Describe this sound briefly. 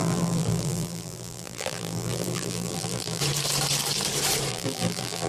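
Pipe being filled with loose tobacco from a metal tin with a paper insert.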